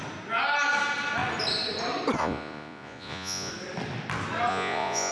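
Basketball game in a large gymnasium hall: the ball bouncing, players calling out, and short high squeaks, with a sharp impact about two seconds in.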